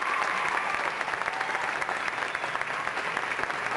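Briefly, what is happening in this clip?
The last bowed-string note of an orchestra fades away into a brief hush.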